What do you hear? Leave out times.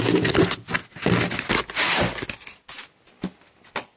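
A cardboard postal parcel and its paper wrapping being torn open by hand.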